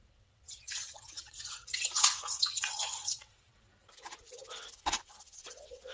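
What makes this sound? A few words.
water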